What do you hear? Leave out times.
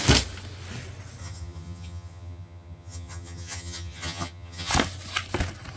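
Packaging crinkling and crackling as it is handled and pulled off, dense and busy.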